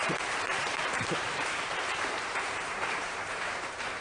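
An audience applauding, with a few louder, sharper single claps in the first second; the applause then dies away gradually.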